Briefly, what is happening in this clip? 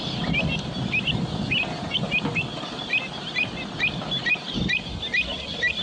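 Kentish plovers calling.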